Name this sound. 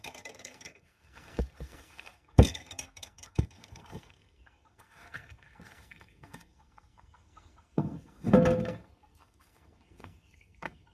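pouring liquid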